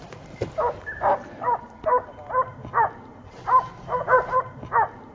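Hunting dog barking in quick, high-pitched yelps, about a dozen of them a half second or so apart, as it chases a wild boar.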